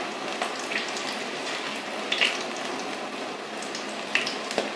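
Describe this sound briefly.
Batter-coated okra strips deep-frying in hot oil: a steady sizzle dotted with frequent sharp crackles and pops.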